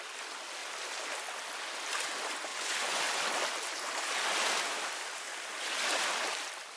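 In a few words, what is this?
ocean waves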